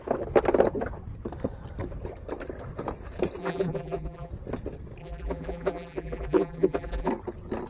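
Fishing lures and tackle clattering as they are rummaged through in a plastic tackle box: many short clicks and knocks, a louder cluster about half a second in, over the steady low rumble of the boat.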